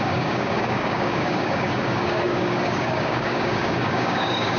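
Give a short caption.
Steady hum and air noise inside an MTR Island Line M-Train car with its doors closed, the train standing or only just moving off, with no rising motor whine yet.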